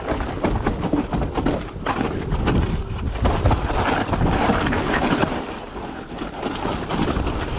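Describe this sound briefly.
Mountain bike descending a loose rocky trail: tyres crunching and skidding over gravel and stones, with frequent sharp knocks and rattles from the bike, over a steady low rumble of wind on the microphone.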